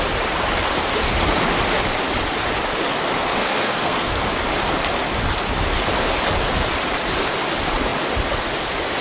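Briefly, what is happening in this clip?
Sea surf washing against rocks, a steady rush of noise, with wind gusting on the microphone.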